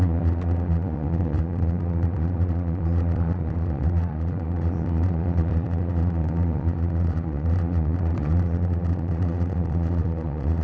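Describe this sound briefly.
Steady cabin noise of an Airbus A320 in flight on its descent: a low rumble and rushing airflow, with a steady whine from its IAE V2527 engines.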